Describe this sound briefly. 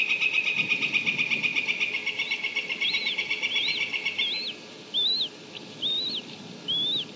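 Bald eagle chicks peeping for food.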